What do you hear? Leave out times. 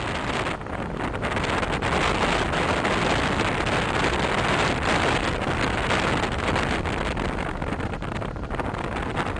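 Strong wind buffeting the camera's microphone: a loud, steady rumble with no let-up.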